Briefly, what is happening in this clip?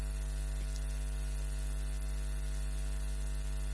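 Steady electrical mains hum with a faint hiss: a constant low buzz with evenly spaced overtones, unchanging throughout.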